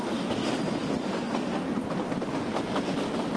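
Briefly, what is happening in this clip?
Kalka–Shimla narrow-gauge toy train coach running, heard at an open window: a steady rumble of wheels on the track with a clickety-clack over the rail joints.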